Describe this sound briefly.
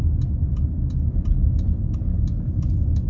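Steady engine and road rumble heard inside the cabin of a moving Chrysler car driving slowly.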